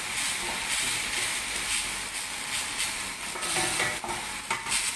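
Food sizzling as it is sautéed in a stainless steel pan and stirred with a spatula, with a couple of sharper scrapes near the end.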